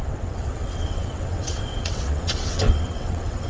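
A few short, soft brushing and tapping sounds from a paintbrush being worked against the paint can and the wooden toolbox, over a low steady rumble.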